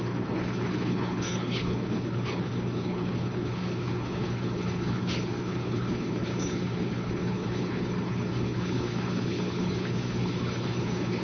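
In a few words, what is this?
motor hum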